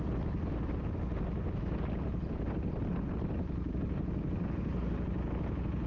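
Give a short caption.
Kawasaki VN1600 Mean Streak's V-twin engine running steadily under way, with wind rushing over the microphone.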